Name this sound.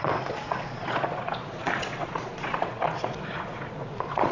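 stirring liquid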